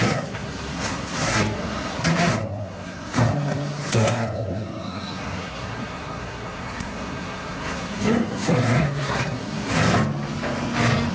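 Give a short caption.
Diesel engine of a LiuGong wheel loader working hard and revving while its steel bucket scrapes and knocks against a buried rock in hard, dry ground, with repeated clanks and scrapes.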